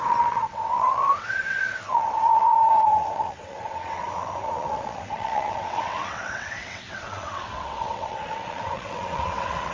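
A single eerie, whistle-like tone holds near one pitch with a slight waver. It slides up and back about one and a half seconds in, and rises to a higher note and falls away again about six to seven seconds in.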